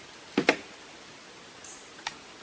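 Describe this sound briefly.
Bolt of a CZ 527 bolt-action carbine being worked after a shot.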